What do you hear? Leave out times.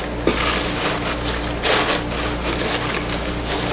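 Brown paper shred rustling and crunching in irregular bursts as hands stuff it around items in a cardboard shipping box.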